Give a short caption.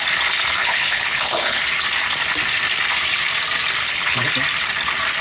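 Breaded chicken pieces deep-frying in hot oil: a steady crackling sizzle.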